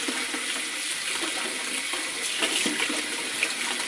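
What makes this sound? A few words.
knife chopping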